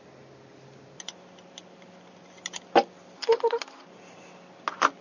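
A few scattered light clicks and clinks of small hard objects being handled, the loudest about three seconds in, over a faint low hum.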